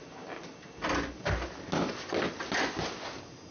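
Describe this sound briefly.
A house door's knob and latch working as the door is opened: a handful of sharp clicks and knocks.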